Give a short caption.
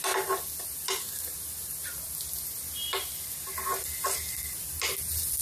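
A metal spoon clicking and scraping against a nonstick appe pan at irregular intervals, some in quick clusters, as wheat-dough baati balls are turned. A faint sizzle comes from the greased pan underneath.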